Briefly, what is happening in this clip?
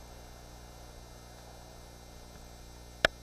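Steady electrical hum from the camera's own recording, with no surf or splashing coming through, broken by short sharp clicks.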